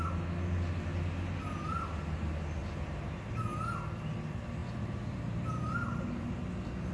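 A bird calling the same short note over and over, five times about two seconds apart, each note rising and then falling, over a steady low hum.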